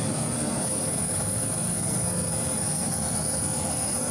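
Steady low mechanical drone of running rooftop HVAC equipment, with a faint steady whine above it.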